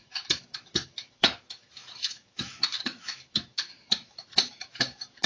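Thin flatbread cooking in a lightly oiled pan, the oil crackling with irregular sharp pops, a few a second.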